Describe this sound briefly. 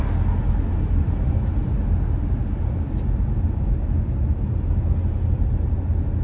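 Car being driven through city traffic.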